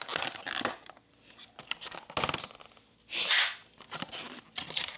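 Clear plastic blister tray crinkling and clicking as hands press on and shift the packs and card stacks in it, with a louder rustling swish about three and a half seconds in.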